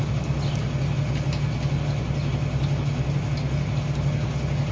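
Steady low background hum, with a few faint soft ticks scattered through it from a crochet hook pulling cotton yarn through stitches.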